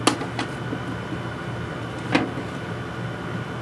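Wooden pieces knocking on a wooden workbench as they are handled: a sharp knock shortly after the start, a lighter one just after it, and another sharp knock a little past halfway, over a steady low hum.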